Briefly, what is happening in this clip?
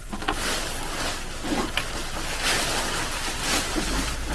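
Rustling and scraping of a large Kazmi X9 tent's fabric as it is spread out and shifted on a wooden deck, with scattered small knocks and clicks.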